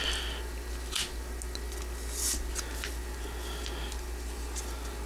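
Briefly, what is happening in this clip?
Trading cards being handled and slid into plastic card sleeves: soft sliding rustles with a few sharp clicks.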